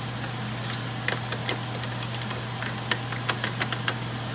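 Light, scattered clicks and taps of hard plastic copier parts being handled as a guide bracket is worked back into place, over a steady low hum.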